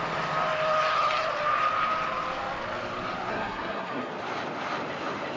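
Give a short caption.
Racing car engines running hard on a circuit, several cars passing one after another, the pitch rising and stepping down as they accelerate and change gear.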